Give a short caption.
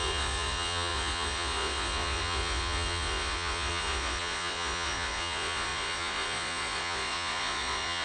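Blade MSR micro RC helicopter's small electric motors and rotors whirring steadily in flight, with a thin high whine.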